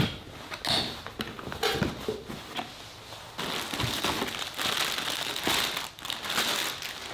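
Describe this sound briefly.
A cardboard box being opened and unpacked.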